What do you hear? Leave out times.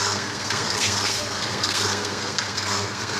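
Round dough divider running.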